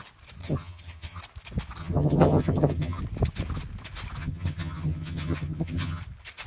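A horse's hoofbeats on a dirt arena as it is ridden around, a run of short irregular footfalls. A louder low rumble swells in about one and a half seconds in and fades out near the end.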